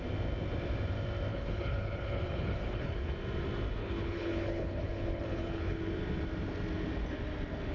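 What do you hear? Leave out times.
Haojue NK150 dual-sport motorcycle engine, carrying two riders, accelerating hard.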